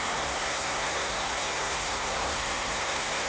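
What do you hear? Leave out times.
Steady rain falling on a wet street, an even hiss with no distinct drops, splashes or passing cars standing out.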